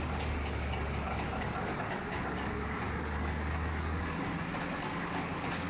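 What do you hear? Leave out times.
Tata Hitachi crawler excavator's diesel engine running steadily at idle, a low even hum with a rattling, noisy edge.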